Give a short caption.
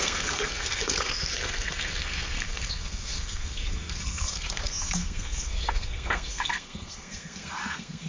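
Fresh cow's milk poured from a metal bucket through a cloth strainer into a plastic milk can.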